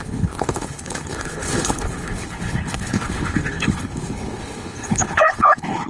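Beagles rustling through grass and dry brush on a rabbit track, then about four short, loud bays near the end. The handler reads the baying as the hound telling that the rabbit has doubled back.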